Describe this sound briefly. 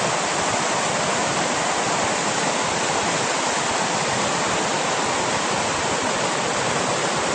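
A small rocky river running over rapids: a steady rush of water.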